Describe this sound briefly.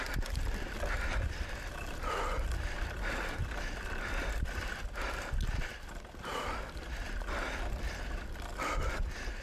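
Mountain bike ridden over a rough forest dirt trail: the frame and parts rattle and knock again and again over the bumps, over a steady low rumble.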